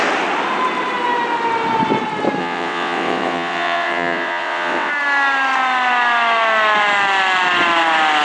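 Fire engine's mechanical siren winding down in one long, slow fall in pitch.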